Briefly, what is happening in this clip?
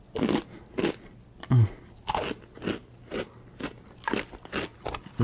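Close-miked crunching and chewing of chunks of cornstarch eaten by the spoonful.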